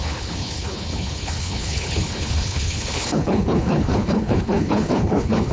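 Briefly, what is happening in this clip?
Steam locomotive working along the line, its exhaust beating in a fast, even rhythm, heard close up from an open carriage window behind the engine.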